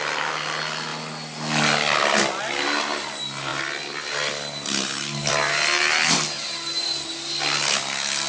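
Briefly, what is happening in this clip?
Radio-controlled 700-size helicopter (KDS Innova 700) flying aerobatics.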